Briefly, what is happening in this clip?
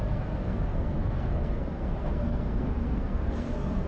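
Busy street traffic: a steady low rumble of passing vehicles' engines and tyres.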